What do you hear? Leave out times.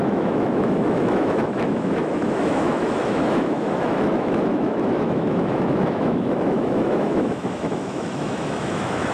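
Jet engines of a Copa Airlines Boeing 737-800 (CFM56 turbofans) at taxi power, a steady loud rushing roar with a hiss above it that swells now and then.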